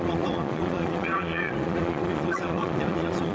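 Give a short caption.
Ferrari FF's V12 heard from inside the cabin while driving at a steady speed, a steady engine note over tyre and road noise.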